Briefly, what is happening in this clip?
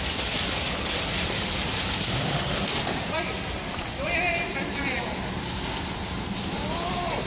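Airport terminal hall ambience.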